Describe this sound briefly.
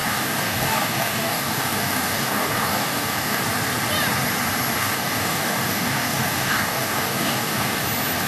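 Steady rushing of a small waterfall pouring into a pool, with faint voices of adults and children bathing in it.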